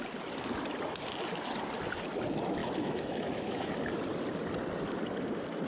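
Swift river current rushing around a wading angler's legs, a steady wash of water, with a couple of sharp clicks about a second in.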